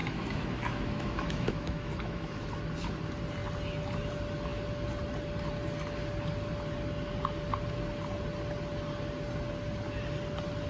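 A steady hum over low room noise, with scattered faint clicks and ticks as a large dog takes and chews a treat and steps on a hard laminate floor. A sharper click comes near the end.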